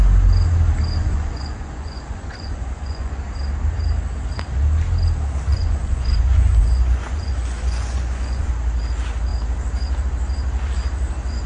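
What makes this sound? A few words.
cricket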